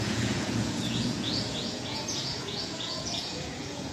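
A small bird chirping outdoors in a quick run of short high chirps, about three to four a second, over a steady background hiss.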